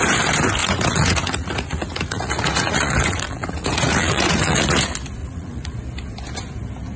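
Dry pappardelle dropped from a plastic bag into a pot of water at a rolling boil: dense crackling and rustling for about five seconds, then quieter steady bubbling.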